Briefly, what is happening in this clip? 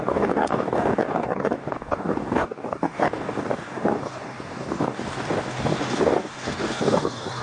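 1979 GMC 6000 water truck driving slowly across gravel, its engine running with a steady low hum under irregular crackling and knocks.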